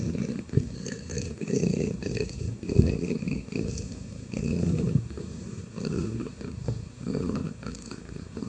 Sound effects > Animals
Purring Tomcat 2
Cute relaxing purring sound from a big tomcat
cat-sounds, purring